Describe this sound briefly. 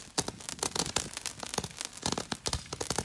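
Rantama ground firework going off.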